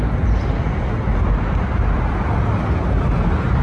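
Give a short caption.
Steady outdoor traffic noise from passing vehicles on a nearby road, a low continuous rumble and hiss, with a few faint high chirps now and then.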